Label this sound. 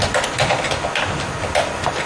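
keyboard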